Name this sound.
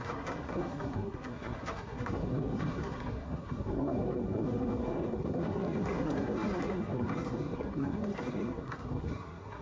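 train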